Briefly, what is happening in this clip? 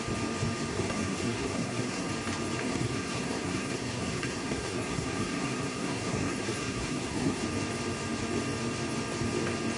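Steady machine hum, with a few faint, scattered metallic clicks from a wrench turning a bolt to flare a rivnut in a car's sheet-metal body.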